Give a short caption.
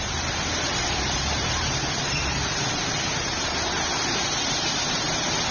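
Automatic rollover car wash running: rotating brushes working over a car amid spraying water, a steady rushing noise.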